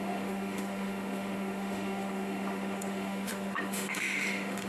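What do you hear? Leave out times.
Eating by hand: rice squished between the fingers and food chewed, with scattered light clicks of fingers on china plates. A steady low hum runs underneath.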